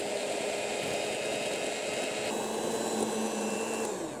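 Electric hand mixer whipping egg whites and sugar into meringue in a stainless steel bowl. The motor starts at once, runs steadily with a shift in its note about halfway, then winds down just before the end.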